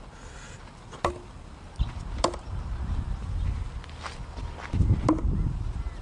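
Dawson Raider 5 fixed-blade knife thrown into a weathered wooden post, each hit a sharp wooden thunk with a short ring from the blade. There are three loud hits about one, two and five seconds in, and a fainter one near the end.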